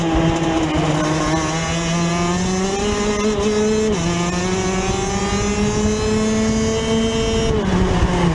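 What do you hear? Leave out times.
Rotax DD2 kart's 125 cc single-cylinder two-stroke engine under race load, heard from the driver's seat. The revs repeatedly climb and fall, with a few sudden jumps and drops in pitch.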